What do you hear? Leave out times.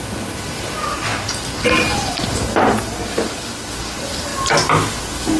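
Cooking oil heating in a hot stainless steel wok over a gas burner: a low steady hiss.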